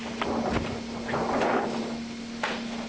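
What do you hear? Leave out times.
Protective slip sheet being pulled out from a bent condenser coil: rustling and scraping in several pulls.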